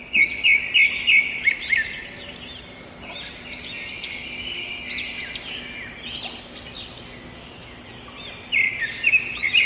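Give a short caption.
Birds chirping and singing.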